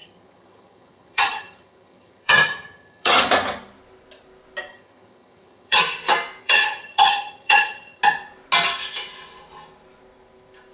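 Metal ladle and spoon clinking against a stainless steel saucepan and a china soup plate while soup is served: three separate clinks, then a quick run of about seven, each ringing briefly.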